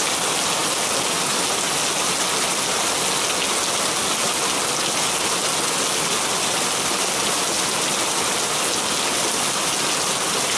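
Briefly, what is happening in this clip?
Steady rain falling, an even, dense hiss with no let-up.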